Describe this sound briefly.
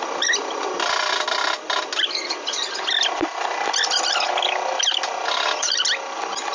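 Stick-welding arc crackling and sizzling in uneven spurts as weld metal is built up on the worn end of a starter motor armature shaft.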